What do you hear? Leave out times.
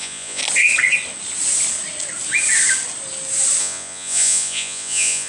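Sharp, irregular crunching clicks of a squirrel gnawing hard toast, with short bird chirps scattered between them and a steady high whine.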